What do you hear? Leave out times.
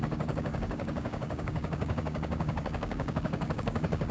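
Small quadcopter drone's propellers buzzing steadily, a rapid even pulsing with a constant pitch.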